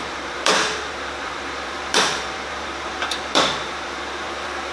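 Plastic push-in clips being snapped by hand into a pickup truck's rear bumper. There are four sharp snaps about a second and a half apart, with a couple of faint ticks between the third and fourth.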